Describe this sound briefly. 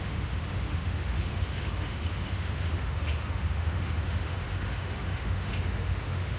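Small stream flowing steadily over stones, with faint high chirps repeating in the background.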